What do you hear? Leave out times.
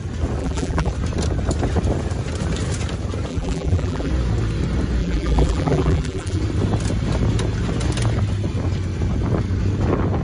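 ATV engine running steadily while riding over a rough grassy field, with wind buffeting the microphone and scattered brief clicks.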